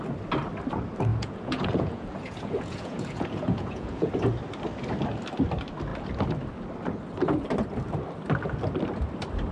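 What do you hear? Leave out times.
Water lapping against the hull of a small fishing boat.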